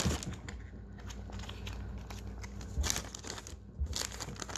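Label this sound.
plastic bag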